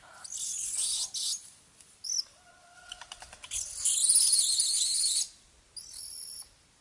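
Bird calls and chirps in several short high-pitched bursts. The loudest is a hissing, buzzing stretch of about a second and a half near the middle, and a brief ringing call comes soon after it.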